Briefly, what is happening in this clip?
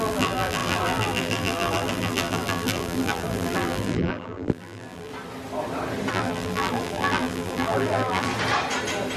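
Hibachi steel griddle with food sizzling and metal spatulas clinking and scraping on it, over steady restaurant chatter.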